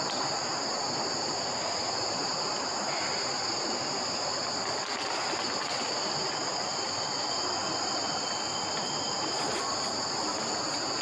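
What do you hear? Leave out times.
Steady chorus of insects, a continuous high-pitched buzz at two pitches, with a few faint scattered clicks.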